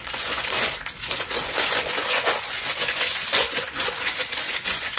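Thin plastic bag crinkling and crackling in the hands as it is handled and pulled at, with a few sharper crackles about two and three and a half seconds in.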